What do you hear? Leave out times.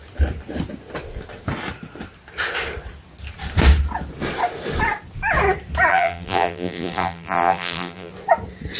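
Puppies about 25 days old whimpering and squeaking in short, high, bending calls.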